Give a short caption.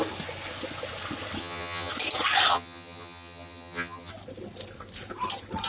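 A metal spoon scraping and clinking against a metal kadai in short, irregular bursts with quiet gaps, as fried cabbage and potato are scooped out of the pan into a bowl.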